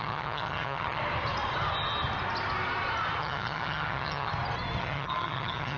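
Busy hall ambience at an indoor volleyball tournament: a steady din of many voices with volleyballs being hit and bouncing, and short high squeaks, across the courts.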